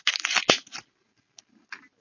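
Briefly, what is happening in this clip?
Foil trading-card pack wrappers crinkling in gloved hands as 2014 Topps Chrome packs are handled, in short bursts.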